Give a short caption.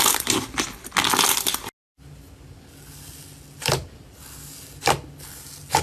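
Hands kneading and squeezing slime.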